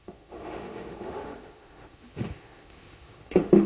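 Pencil scratching softly on plywood for about a second as it traces around the rim of a plastic pail, followed by a light knock about two and a half seconds in, which is most likely the pail being set down on the wooden bench.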